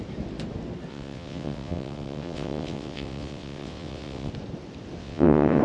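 Thunder rumbling low and unevenly from an approaching thunderstorm. About five seconds in, a sudden, much louder rush of noise sets in and holds.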